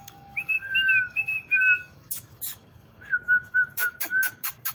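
A person whistling two short, slightly wavering notes, with sharp mouth clicks between them and a quick run of clicks near the end, calling young puppies.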